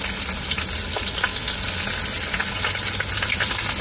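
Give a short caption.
Eggs frying in a pan of spiced masala, a steady sizzle, with a few sharp clicks of a spatula against the pan as it is stirred.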